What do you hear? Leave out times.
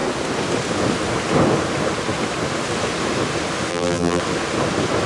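Surf breaking and washing on a beach.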